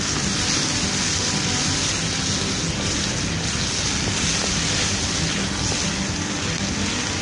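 Bacon, tomatoes and onion frying in butter in a skillet over an open wood fire, sizzling steadily. One sharp pop about six and a half seconds in.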